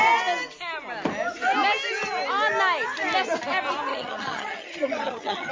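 Several voices talking over one another in continuous chatter, with no words standing out.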